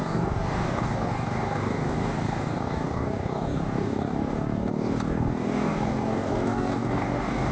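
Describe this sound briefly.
A Bajaj Avenger Cruise 220's 220 cc single-cylinder engine running on the move over a steady rushing noise.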